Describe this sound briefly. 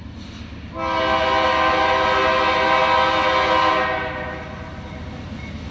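Approaching train sounding its horn for a grade crossing.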